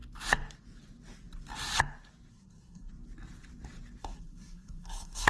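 Kitchen knife slicing a Korean radish into large chunks on a wooden chopping board. Each stroke crunches through the radish and knocks on the board, in a handful of uneven strokes with a short lull in the middle.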